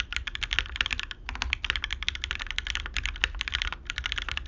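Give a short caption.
Continuous fast typing on a Noxary 378 mechanical keyboard with Gateron Ink switches lubed with Krytox 205g0, a 5mm polycarbonate plate on a gasket mount, and GMK keycaps: a dense stream of deep but poppy keystrokes, broken by a few brief pauses.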